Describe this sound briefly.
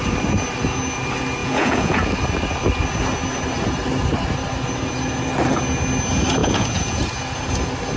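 Diesel rear-loader garbage truck idling steadily, while wood boards and plywood demolition debris are tossed into its rear hopper with several bangs and clatters at irregular intervals.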